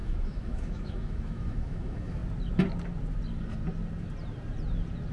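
Marina ambience: a steady low rumble with a faint engine hum, a few faint bird chirps, and one sharp click about two and a half seconds in.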